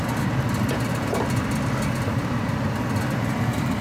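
Rice being stirred in a nonstick frying pan with a spatula, with a couple of light taps about a second in, over a steady low hum.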